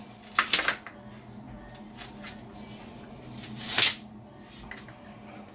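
A CPAP full-face mask and its fabric headgear being handled and adjusted: two short rustles of the straps, about half a second and four seconds in, with a few small plastic clicks between them.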